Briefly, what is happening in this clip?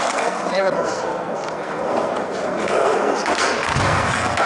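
Skateboard wheels rolling on a smooth concrete floor, a steady rumble broken several times by the thuds and clacks of tricks and landings.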